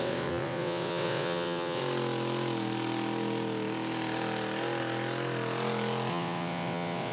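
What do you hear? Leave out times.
Mud-racing Jeep Wrangler's engine at wide-open throttle: it revs up hard.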